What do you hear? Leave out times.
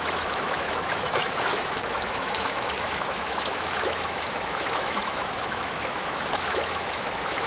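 Shallow river running over a stony bed: a steady rush of water, with fine splashing over the stones.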